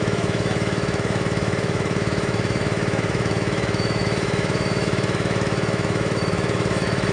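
A steady engine drone at an unchanging level, with no revving or build-up.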